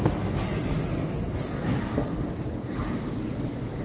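Steady low background rumble with a brief clatter just after the start.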